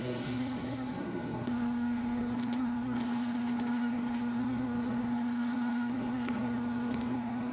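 A steady low electrical hum, a little louder about one and a half seconds in, with a few faint papery clicks and rustles as a folded paper note is handled and unfolded.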